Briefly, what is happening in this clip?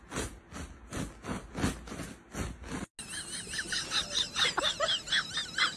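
Domestic cats vocalizing: a meow that slides down in pitch and holds low.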